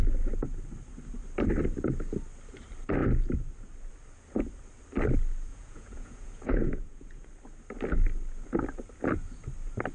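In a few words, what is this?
waves on hull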